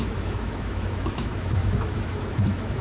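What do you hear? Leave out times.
Computer mouse clicking.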